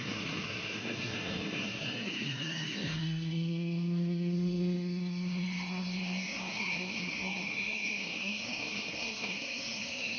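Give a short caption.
Jet engine of a jet-powered truck running with its exhaust aimed at a car: a steady roar under a high turbine whine that climbs slowly in pitch.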